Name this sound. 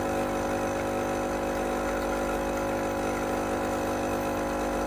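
espresso machine pump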